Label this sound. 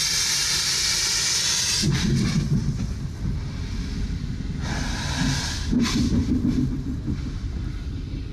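steam locomotive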